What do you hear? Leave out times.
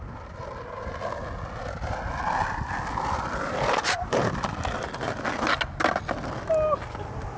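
Skateboard wheels rolling on pavement, growing louder as the board approaches.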